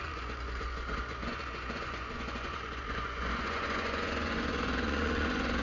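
Dirt bike engines idling at an enduro start line, growing slightly louder over the last few seconds.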